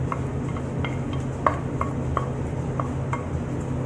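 A spoon scraping and tapping against a bowl as thick creamy filling is scooped out, a series of short light clicks about two or three a second, over a steady low hum.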